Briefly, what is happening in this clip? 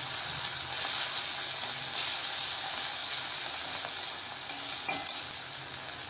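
Cumin and ginger paste with red chilli powder sizzling in hot mustard oil in a metal kadai, stirred with a flat metal spatula.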